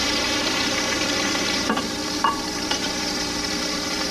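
Metal serving spoon clinking against a china platter a few times as vegetable sauce is spooned onto spaghetti, over a steady hiss.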